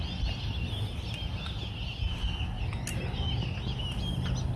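Birds chirping faintly and continuously over a low outdoor rumble.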